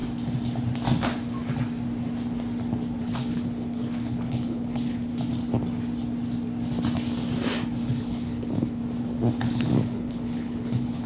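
Pomeranian puppy playing roughly with a bath towel: scattered scrabbling and rustling on a hardwood floor, with a steady hum underneath.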